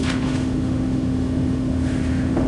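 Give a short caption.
Soapy hands rubbing and lathering a bar of soap under a thin stream of tap water at a bathroom sink: irregular wet squelching and splashing.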